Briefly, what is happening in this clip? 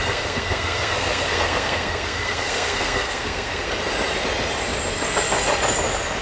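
Amtrak Coast Starlight's diesel locomotive sounding its horn as it approaches.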